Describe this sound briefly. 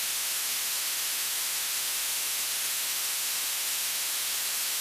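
Steady hiss of static, strongest in the high end, with no other sound standing out: recording noise from a quiet room.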